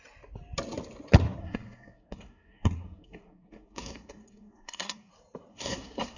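A string of irregular thuds and knocks, the loudest about one and a half seconds in, with short spells of scuffing noise between them.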